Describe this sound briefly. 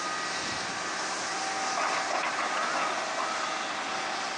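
Heavy machinery running steadily, most likely the large crawler crane's diesel engine and hydraulic drive, with a hum of several steady whining tones.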